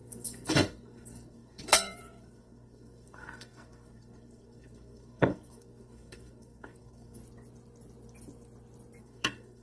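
Stainless-steel cooking pot and its lid clanking while rice is served onto a plate: four sharp knocks, the loudest about one and a half seconds in ringing briefly, with softer ticks between, over a steady low hum.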